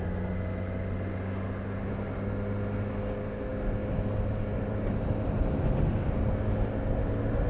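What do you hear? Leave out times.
Motorcycle engine running at a steady cruise, heard with wind and road noise from a helmet-mounted camera.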